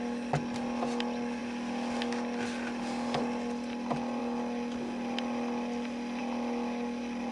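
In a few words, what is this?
incubator fan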